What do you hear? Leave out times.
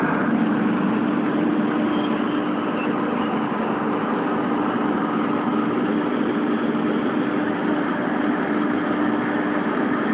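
Diesel railcar engine idling steadily while the train stands at the station, an even, unchanging hum.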